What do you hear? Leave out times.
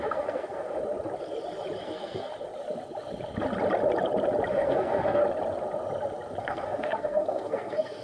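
Scuba diver breathing through a regulator underwater.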